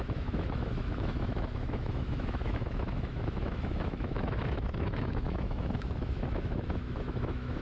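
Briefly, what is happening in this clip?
Heavy, steady wind buffeting the microphone of a motorcycle at highway speed, with the Benelli TRK 502X's parallel-twin engine humming faintly underneath.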